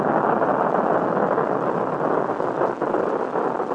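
Rocket engine firing: a loud, steady, dense noise with no clear pitch.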